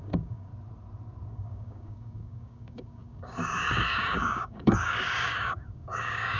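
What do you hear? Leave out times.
Barn owl owlets hissing.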